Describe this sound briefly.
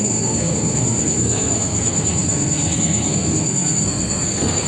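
Crickets trilling steadily at night: an unbroken high-pitched drone on two pitches.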